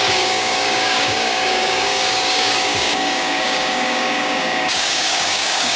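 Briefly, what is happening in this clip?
Pressure washer spraying water onto a car's roof and windows.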